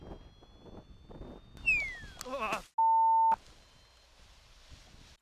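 Wind buffeting the microphone during paraglider flight, with a thin high whine above it and a falling tone a little past one and a half seconds in. Then a brief gap and a loud, steady single-pitch beep lasting about half a second, followed by a softer wind hiss that cuts off.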